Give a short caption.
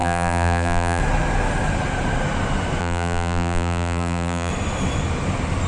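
Hyderabad Metro train running, heard from inside the carriage.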